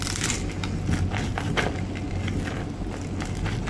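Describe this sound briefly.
Knife sawing through the crisp crust of toasted cheese sandwiches on a wooden board: faint, scattered crunches and crackles.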